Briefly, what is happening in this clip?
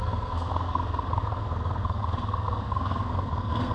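ATV engine running under way over rough gravel.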